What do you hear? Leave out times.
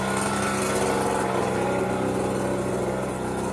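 A small engine runs steadily at a constant speed, giving a steady hum.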